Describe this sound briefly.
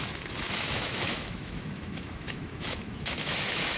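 Plastic sheeting being dragged and crinkled off a hole and dead tree branches being handled, with scattered knocks and snaps of wood.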